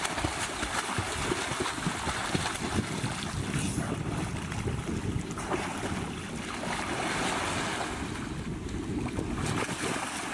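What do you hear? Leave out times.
Water splashing and churning as a person swims and kicks through a pool.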